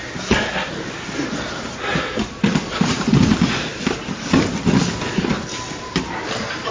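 Two grapplers scuffling on foam mats: irregular thumps of bodies, hands and bare feet hitting the mat, with skin and clothing scraping between them. The loudest thump comes about two-thirds through.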